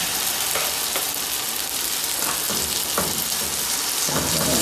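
Thick spinach adai batter sizzling in hot oil as it is spooned into the pan, with a steel spoon faintly scraping and tapping as it spreads the batter out.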